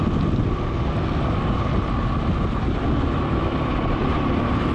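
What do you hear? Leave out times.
A vehicle engine running continuously, its pitch rising and falling as the revs change, over a steady rushing noise and a steady high whine.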